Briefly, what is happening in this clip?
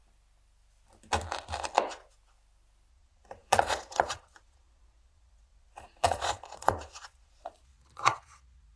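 Chef's knife cutting pancetta on a wooden cutting board: drawn slicing strokes that rasp through the meat and rind.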